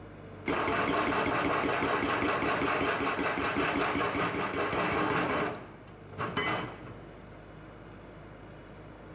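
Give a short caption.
Excavator-mounted hydraulic rock breaker hammering rock in runs of rapid blows: a few scattered hits.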